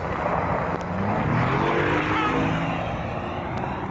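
Car driving fast on a gravel road: loud tyre and road noise, with the engine note rising as it accelerates about halfway through.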